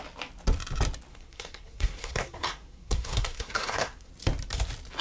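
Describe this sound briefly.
Paper and cardboard takeout packaging crinkling and rustling with many close, sharp crackles as fried cheese sticks are unpacked and handled.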